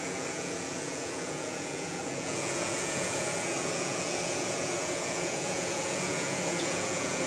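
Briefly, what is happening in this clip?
Handheld gas blowtorch burning with a steady rushing hiss as it singes a carcass.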